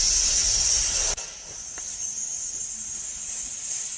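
A clay figurine fizzing with a steady high hiss as air bubbles escape from it. The hiss is loud at first and drops suddenly to a softer fizz about one and a half seconds in.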